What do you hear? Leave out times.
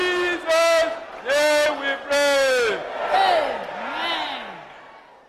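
A single voice shouting a run of about seven long, drawn-out cries in worship, each swelling and falling in pitch, the last two fainter.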